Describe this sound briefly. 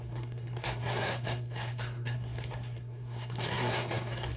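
Paper microwave-popcorn bags crinkling as popped popcorn is shaken out and rustles into an enamelware roasting pan.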